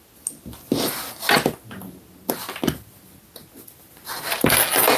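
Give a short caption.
Handling noise of a quilted fabric piece: intermittent rustling as the fabric is folded and smoothed, with a few small clicks from plastic sewing clips.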